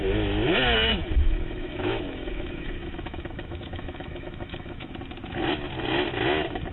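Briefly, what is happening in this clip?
Quad (ATV) engine heard from the rider's seat while riding over sand, revving up and down with the throttle.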